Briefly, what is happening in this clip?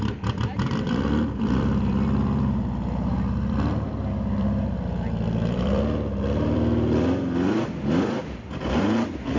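Rock bouncer buggy's engine running steadily.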